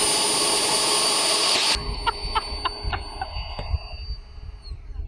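Electric ducted fan of a 3D-printed model rocket running at full thrust with the rocket lying on the ground: a loud rushing hiss with a high whine, cut off suddenly about two seconds in. The fan then spins down, its whine fading over a couple of seconds, with a few light clicks.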